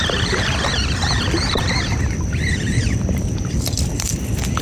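Water lapping and sloshing around a wading angler while a hooked catfish is played on a bent spinning rod, with a few sharp clicks, the loudest about two seconds in.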